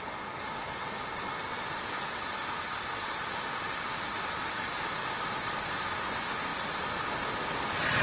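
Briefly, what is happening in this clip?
Steady engine and airflow noise heard through a camera mounted on a model aircraft in flight.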